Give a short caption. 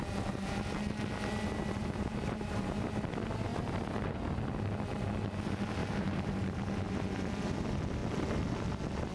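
DJI Phantom 2 quadcopter's four electric motors and propellers running with a steady whining hum, picked up by the GoPro mounted on the drone, with wind rushing on the microphone.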